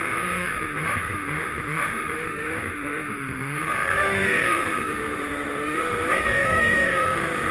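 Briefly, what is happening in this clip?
Snowmobile engine running under a rider in powder, its note rising and falling with the throttle.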